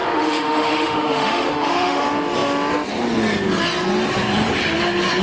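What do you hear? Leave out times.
Drift car engine at high revs while the car spins donuts with its rear tyres screeching and smoking.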